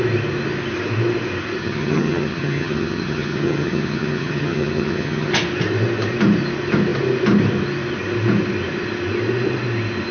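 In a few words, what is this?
CNC machine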